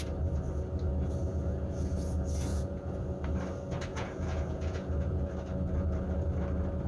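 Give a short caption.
Car engine idling, heard from inside the cabin as a steady low hum.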